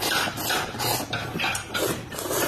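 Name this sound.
eating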